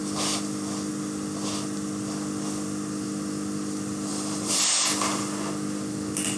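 Steady electrical hum with faint hiss from the recording setup, with a short breathy rush of noise about four and a half seconds in and a few faint ticks.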